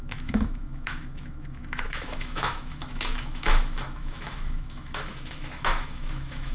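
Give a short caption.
Plastic shrink wrap crinkling and tearing as it is pulled off a sealed trading-card box, with many sharp crackles.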